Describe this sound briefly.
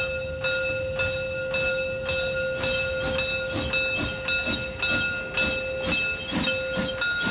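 Narrow-gauge steam locomotive 099 903-7 working a train past at low speed.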